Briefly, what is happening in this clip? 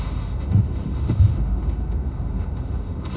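Steady low engine and road rumble heard inside a car's cabin, with a few short sharp clicks.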